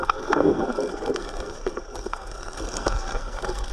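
River water heard through a submerged camera: a muffled rushing murmur over a low rumble, with scattered sharp clicks throughout.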